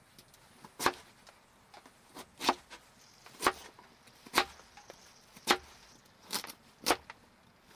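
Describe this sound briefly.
Kitchen knife chopping potato and carrot on a wooden cutting board.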